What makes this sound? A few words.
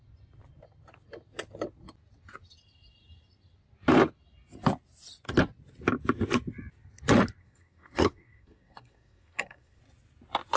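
knocking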